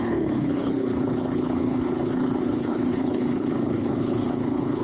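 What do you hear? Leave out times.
A motorbike's engine running under way.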